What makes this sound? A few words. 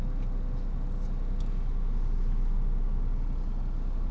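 background rumble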